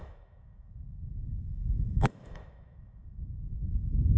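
A SIG P320 X5 Legion 9mm pistol firing handloaded rounds primed with toy gun caps. The tail of one shot comes right at the start and another shot about two seconds in, each followed by two faint cracks within half a second. The cap-primed rounds fire and cycle without malfunction.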